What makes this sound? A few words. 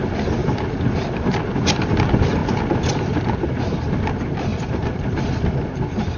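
handling noise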